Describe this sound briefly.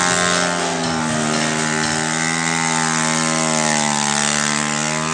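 The ATV's 650cc Rotamax rotary engine running hard at high revs.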